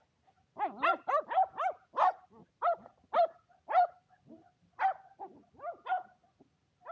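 Shetland sheepdog barking in an excited run of short, high barks, starting about half a second in, quick and close together at first, then more spaced out.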